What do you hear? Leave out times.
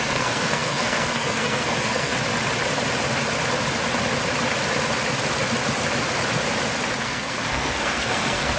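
Steady rush of flowing water from a mountain stream or waterfall, an even, unbroken noise.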